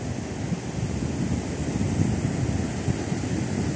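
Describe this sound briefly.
Ocean surf breaking on a sandy beach, a steady wash of noise, with wind buffeting the microphone in a low, fluctuating rumble.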